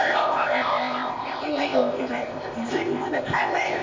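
Speech only: people talking, with voices overlapping as chatter, in a large room.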